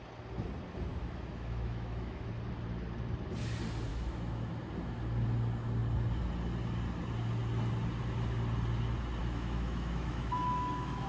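CrossCountry Voyager diesel-electric multiple unit running into the platform, its underfloor diesel engines making a low, steady drone that grows louder as it draws near. There is a brief hiss about three and a half seconds in, and near the end a short two-note tone, high then lower.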